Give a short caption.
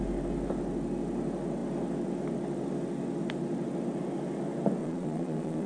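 Steady electrical hum with an even background hiss.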